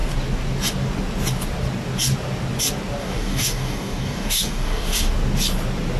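Felt-tip marker drawing short strokes on paper: about seven quick, faint swishes, spaced half a second to a second apart.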